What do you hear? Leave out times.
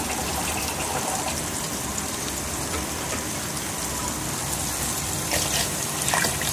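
A pot of black-eyed peas in water boiling on a gas stove, a steady bubbling hiss with fine crackle.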